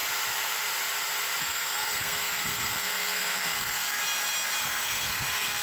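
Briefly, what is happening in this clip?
X-Carve CNC router's spindle running at speed with its bit milling the workpiece: a steady, even hiss with a faint steady tone beneath it and occasional low knocks.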